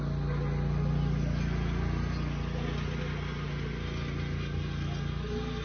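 Riding lawn mower engines running steadily, the nearest a red lawn tractor, with a zero-turn mower out on the lawn.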